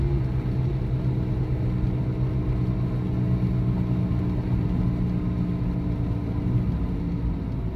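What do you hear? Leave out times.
2007 VW Jetta driving, heard from inside the cabin: engine running at a steady speed over road rumble, its pitch drifting slowly down, on a road test of a freshly replaced 09G six-speed automatic transmission valve body.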